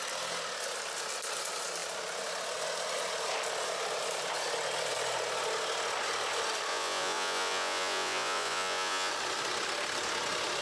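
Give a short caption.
Diesel Jeep Wrangler Rubicon with its top open, crawling over a rough dirt track.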